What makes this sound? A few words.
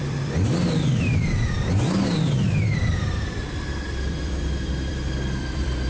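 motorcycle engine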